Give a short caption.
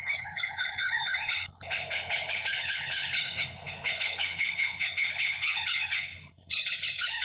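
Hornbill calls.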